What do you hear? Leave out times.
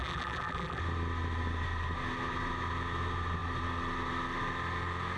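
In-cockpit sound of a 1982 Porsche 935 race car's turbocharged flat-six under way on track. The engine note repeatedly climbs as it accelerates through the gears and drops as it shifts down for corners, over a loud, constant cabin drone.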